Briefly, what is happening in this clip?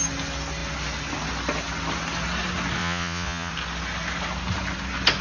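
Diesel engine of a heavy log truck running steadily at low speed as it pulls its loaded timber trailer around a tight bend. A few short, sharp sounds break in.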